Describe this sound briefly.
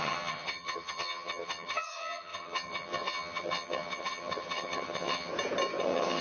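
Freight train hauled by an electric locomotive passing.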